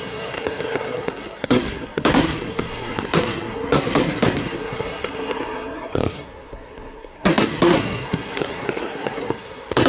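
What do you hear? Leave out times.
Eurostar 'Loco Loco' compound firework cake firing.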